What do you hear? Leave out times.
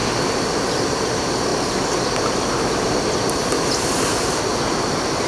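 Steady outdoor riverside ambience: an even rush of flowing river water, with a thin, high insect drone over it and a few faint chirps.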